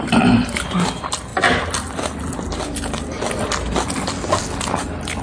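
Close-miked eating: mouths chewing full mouthfuls of rice, with irregular soft clicks and smacks, and fingers working rice on brass plates.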